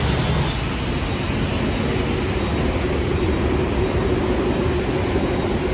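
Dense city road traffic: a steady, loud rumble of many car and motorbike engines and tyres. About halfway through, a steadier engine hum joins in, and the sound cuts off abruptly at the very end.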